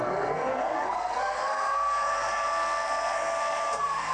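Colchester Student 1800 lathe spinning up to its top spindle speed of 1,800 rpm: a whine from the headstock gearing rises in pitch for about a second and a half, then holds steady. About four seconds in there is a click as the spindle is switched off, and the whine starts to fall as it runs down.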